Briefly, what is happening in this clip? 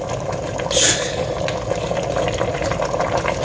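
Tilapia in tomato and chili sauce boiling hard in a pot, a steady dense bubbling.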